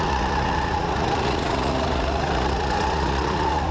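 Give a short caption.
Go-kart engine running close under the onboard camera, its pitch rising and falling as the throttle is worked through the corners.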